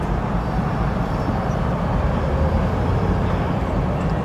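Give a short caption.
City street traffic heard from the roof of a moving car: a steady low rumble of engines and tyres.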